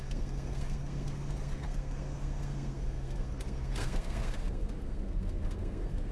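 Toyota LandCruiser 200 series V8 driving on a gravel road: a steady engine drone over tyre rumble, with small stones clicking now and then. The engine note shifts about four seconds in, along with a brief rougher rush.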